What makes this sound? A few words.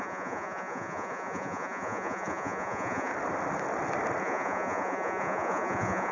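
electric locomotive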